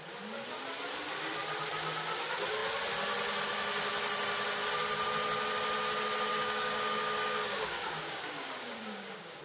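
Brushless hub motor (Yuma 17-inch 2000 W 72 V) spinning up under throttle. It whines, rising in pitch over about three seconds, holds steady, then falls in pitch and fades as the wheel coasts down. A hiss runs under the whine.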